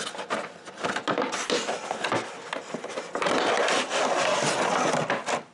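A cardboard gift box being opened by hand: scattered knocks and scrapes as the lid comes off, then a loud stretch of rustling paper and cardboard as the paper information sheet on top is handled.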